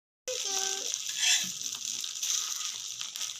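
Omelette frying in a hot oiled pan, sizzling, while a metal spatula scrapes under it and turns it. The sound cuts in suddenly after a brief silence at the start.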